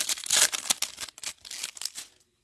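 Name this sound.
card pack wrapper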